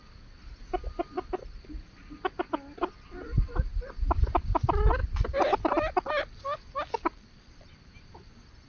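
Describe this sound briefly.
Small chickens clucking on and off.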